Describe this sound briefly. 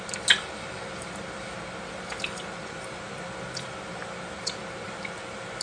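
Wooden chopsticks picking at the last of the cold noodles in a bowl.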